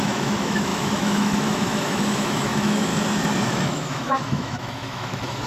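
Caterpillar 325B tracked excavator's diesel engine running, with a steady droning tone that drops away about four seconds in. A single sharp knock follows shortly after.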